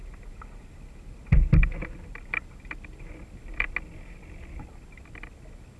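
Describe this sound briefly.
Muffled knocks and bumps of handling a speargun-mounted camera underwater, over a faint steady hum.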